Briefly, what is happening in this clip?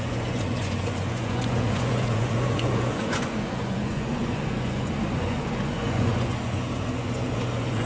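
Tractor-trailer's diesel engine heard from inside the cab, idling and pulling at low speed in stop-and-go traffic: a steady low drone that shifts in pitch several times, with a few faint clicks.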